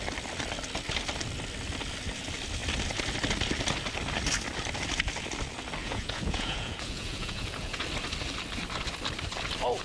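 A Yeti SB140 mountain bike clattering and crunching down a rocky trail at speed, its tyres knocking over rock and gravel in a steady string of small clicks and thuds. Wind rushes over the camera's microphone throughout.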